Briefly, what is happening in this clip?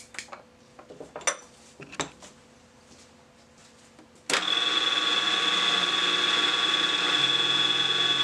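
A few light clicks and knocks.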